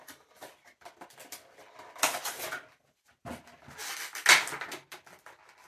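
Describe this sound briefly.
Cardboard box and plastic insert of a Funko Pop vinyl figure rustling, scraping and clicking as the figure is worked out of its packaging.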